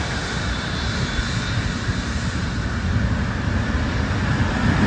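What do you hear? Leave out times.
Jet engines of a Saudia Boeing 777 rolling along the runway past the fence: a steady rush with a whine that swells as it draws level and passes.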